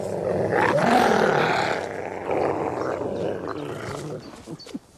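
Grey wolves snarling and growling, loudest in the first two seconds and dying away near the end, with a brief rising yelp-like note about a second in. It is the sound of tension over rank between pack wolves.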